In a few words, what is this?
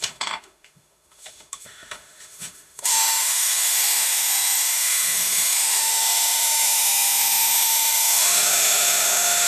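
engraving pen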